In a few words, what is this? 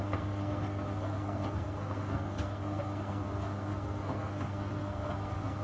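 washing machine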